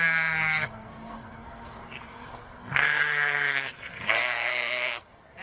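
Sheep bleating: three separate bleats of under a second each, a fourth starting near the end.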